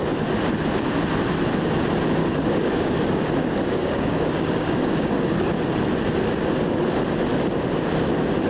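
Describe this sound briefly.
Sport motorcycle engine running at a steady, unchanging speed while riding, under heavy wind rush on the camera's microphone.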